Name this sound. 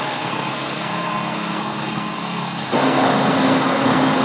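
fire engine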